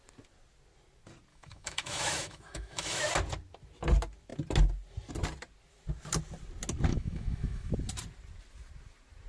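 Hinged motorhome window being unlatched and pushed open on its stays. Plastic rubs and slides, the latches and frame click and knock, and several heavy thumps come about four to five seconds in.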